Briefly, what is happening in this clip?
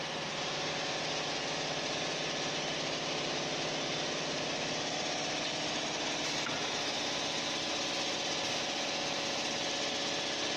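CNC woodworking router machinery running.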